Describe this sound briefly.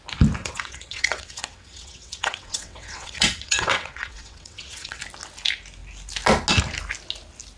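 Hands squeezing and stretching wet, foamy slime: irregular squelches and short wet pops and clicks, bunched at times and with brief pauses between them.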